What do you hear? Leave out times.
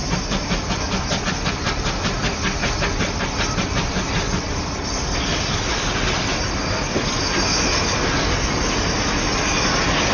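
C11 171 steam tank locomotive moving slowly without a train, hissing steam over a fast, even rhythmic ticking and a steady low rumble.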